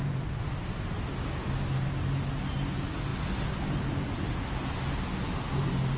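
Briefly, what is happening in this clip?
Steady road traffic on a wet street: cars and motorbikes passing with tyre hiss on the wet surface and a constant low engine rumble, swelling as vehicles go by.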